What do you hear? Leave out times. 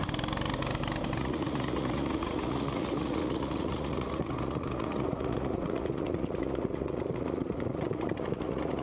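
Go-kart engine running under throttle, heard from the driver's seat, its pitch shifting up and down with speed.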